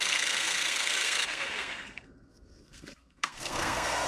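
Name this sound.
sander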